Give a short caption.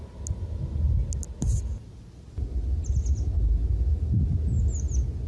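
Wind rumbling on the microphone.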